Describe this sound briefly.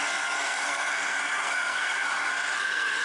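Hose-fed plumber's torch burning with a steady hiss, its flame held on a copper pipe fitting to heat the joint for soldering. A constant high whistle runs through the hiss.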